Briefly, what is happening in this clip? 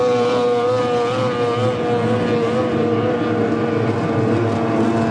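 Racing outboard motors running at full throttle as small race boats pass one after another: a loud, steady engine note that slowly falls in pitch as a boat runs by.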